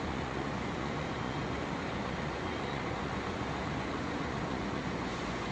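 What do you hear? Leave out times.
Steady drone of idling vehicle engines.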